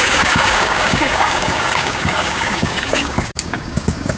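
Water being poured from a plastic bucket into a large aluminium cooking pot, a steady splashing that cuts off abruptly about three and a half seconds in. Near the end there is a sudden metallic clank as the aluminium lid is set on the pot.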